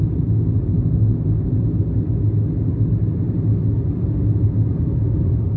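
Steady low rumble of a car driving on the road, heard from inside the cabin: engine and tyre noise.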